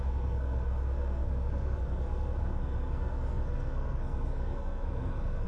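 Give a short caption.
Semi-truck driving along, its diesel engine and road rumble steady and loud inside the cab.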